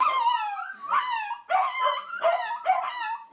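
Corgi howling and yipping in a string of short calls, one after another, each falling in pitch, set off by sirens.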